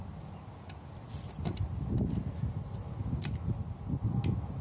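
Handling noise and a few sharp clicks as wire spade connectors are pulled off and pushed onto the motor's junction-box terminals with needle-nose pliers. The rustling and knocking come in irregular bursts, with separate small clicks.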